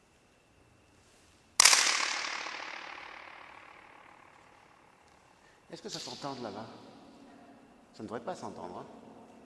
In a square room of Ujazdow Castle, Warszawa, with walls, floor & Ceiling made of smooth stone, & (important detail) the top of the walls a little rounded to join the ceiling, here are a few basic exercices of « barehand acoustics ». With fingers snapping, hands clapings & steps taping one can reveal the reverberation & the floating echoe from the center point of the room. With the voice speaking & then singing, one can find its resonnance frequency (around 320Hz here), & almost measure its size by the ear...
Warsaw, Poland, 6 August 2000, ~16:00